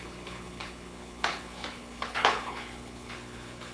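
Juggling balls being caught and thrown by hand: a few faint, irregular slapping taps, the loudest about two and a half seconds in, over a steady low hum.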